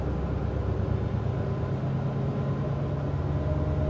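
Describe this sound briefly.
Cabin sound of a 2021 Gillig BRT bus under way: its Cummins L9 inline-six diesel drones steadily, with a faint drivetrain whine that rises and falls several times as the bus speeds up and slows.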